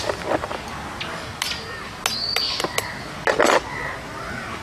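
Eggs being tapped and cracked against the rim of a stainless steel bowl: a few sharp clinks, then a louder quick double knock about three and a half seconds in.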